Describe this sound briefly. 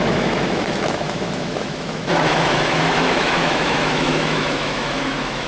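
A 2019 Suzuki Jimny's 1.5-litre four-cylinder petrol engine running as the vehicle drives over a rutted dirt track, with its tyres crunching over soil, twigs and stones.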